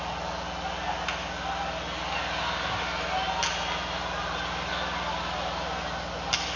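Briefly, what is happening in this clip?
Jai-alai pelota cracking against the fronton walls during a rally.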